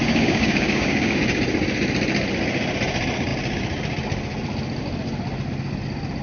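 A motor engine idling steadily, a low, even rumble that fades a little toward the end.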